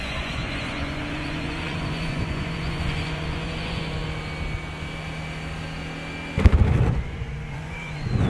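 Škoda 1.3-litre four-cylinder engine held at high, steady revs during a burnout, the spinning tyre giving a steady high squeal. About six seconds in there is a single sharp bang, then a brief rev rises and falls and the engine eases off near the end.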